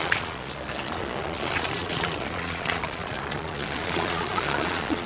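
Water gushing out of a drainpipe and splashing onto rocks and a river otter, a steady rush broken by many irregular sharper splashes as the otter moves in the stream.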